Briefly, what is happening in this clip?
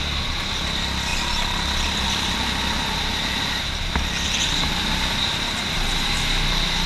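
Go-kart engine running at speed, heard from the driver's seat.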